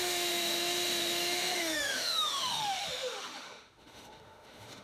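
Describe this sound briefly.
Electric circular cutter cutting pleated mesh window-screen.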